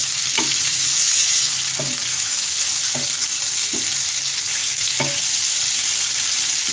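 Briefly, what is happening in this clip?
Chicken pieces sizzling steadily in oil and spice paste in a frying pan.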